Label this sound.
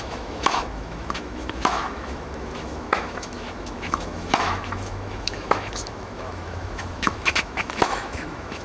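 tennis ball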